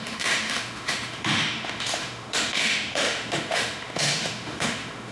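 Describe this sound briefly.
Scissors cutting through vinyl wrap film, trimming off the excess.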